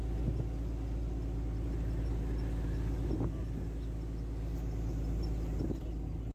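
Steady engine drone and road rumble of a moving truck, heavy in the low end. It cuts off abruptly near the end.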